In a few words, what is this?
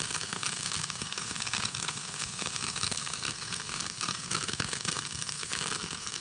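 firework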